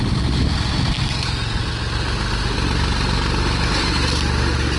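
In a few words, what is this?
tractor engine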